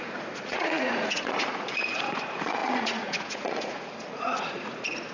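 Tennis rally on a hard court: rackets striking the ball and the ball bouncing, several sharp pops a second or so apart.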